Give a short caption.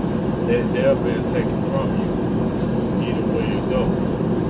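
Steady drone of a truck's engine and road noise heard inside the cab while driving at highway speed.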